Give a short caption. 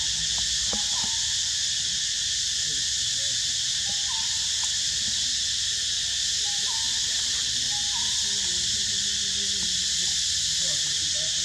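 Steady, unbroken high-pitched drone of an insect chorus.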